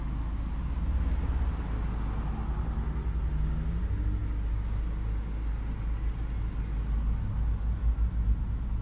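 Ford Focus ST-1's 2.0 TDCi four-cylinder diesel engine idling steadily, heard from inside the cabin.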